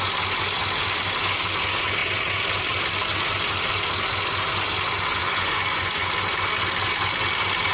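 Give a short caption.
Farm tractor engine running steadily, with a fast, even beat.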